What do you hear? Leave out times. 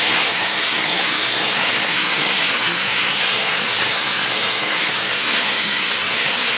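N-scale model trains running on the layout's track: a steady, even rushing noise of small wheels rolling on rail, with a faint hum underneath.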